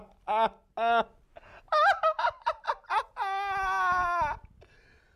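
A man's exaggerated mock screaming: a run of short wordless yelps, then one long high wail after about three and a half seconds that lasts about a second and falls slightly in pitch.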